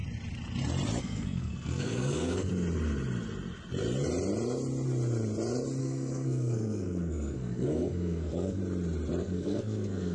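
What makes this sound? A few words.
car exhaust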